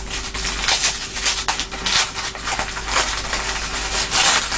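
A paper envelope being torn open and handled: irregular crackling, rustling and tearing of paper, with a faint steady hum underneath.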